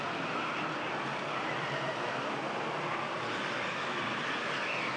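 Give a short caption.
A pack of Formula 1 stock car engines running steadily around an oval track, their pitches rising and falling as the cars pass.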